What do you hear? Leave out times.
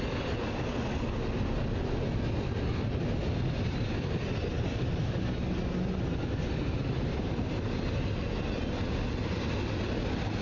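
Double-stack intermodal well cars of a freight train rolling steadily past, their steel wheels rumbling and clacking on the rails at an even, unbroken level.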